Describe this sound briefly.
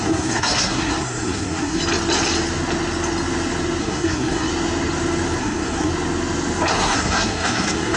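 Hydraulic rock breaker on a CAT 320D excavator hammering rock in fast, continuous blows, over the steady run of the excavator's diesel engine.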